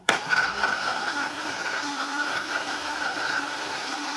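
Vitamix blender motor starting up and running, blending a thick mix of ice, protein powder and almond milk. Its pitch rises over the first second as it spins up, then holds steady.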